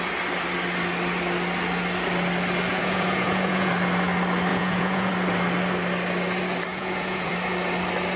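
Elba electric blender running steadily at speed, grinding chillies and tomato into a thick sambal paste, with a constant motor hum. The sound dips sharply twice near the end.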